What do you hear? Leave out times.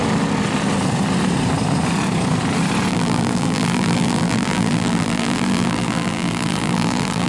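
A field of racing go-karts' small engines running together, an even, steady buzzing drone with no single engine standing out.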